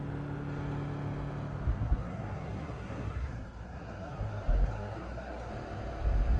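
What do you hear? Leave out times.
Honda EU2000i inverter generator's small four-stroke engine running steadily.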